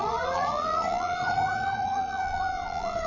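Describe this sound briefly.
Fire truck sirens heard from inside a responding tanker's cab: several sirens sound at once.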